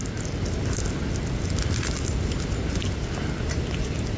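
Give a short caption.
Wood fire burning.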